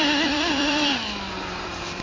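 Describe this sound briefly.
Small single-cylinder nitro engine of a Traxxas T-Maxx RC monster truck running at high revs.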